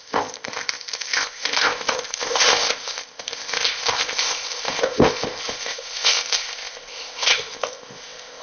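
Clear plastic shrink-wrap film being torn and peeled off a cardboard box, crinkling and crackling in irregular snaps that die down near the end.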